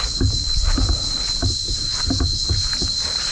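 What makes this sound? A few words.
footsteps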